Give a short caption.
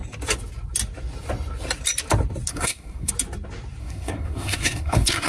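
Ratchet wrench with an 18 mm socket clicking in irregular runs as it turns the crankshaft pulley bolt by hand, turning the engine over to walk the stretch-fit A/C belt onto its pulley.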